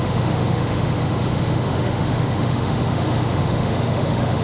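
Steady low rumble of idling vehicle engines, with a faint, steady high-pitched tone above it.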